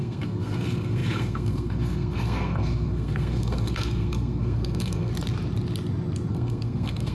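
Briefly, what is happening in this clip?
Thin plastic piping bag crinkling and rustling as it is handled and squeezed, with a few light clicks.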